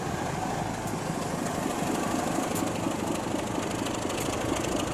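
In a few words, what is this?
diesel locomotive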